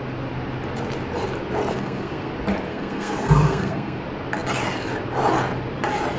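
A spoon stirring thick curry gravy in a pan, gently folding in paneer cubes, with soft, irregular scraping strokes against the pan.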